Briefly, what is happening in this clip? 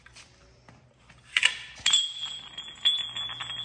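Metal-on-metal clinks and clanks from the threaded adjustable spring-perch collars and tools on a shock absorber body being worked apart.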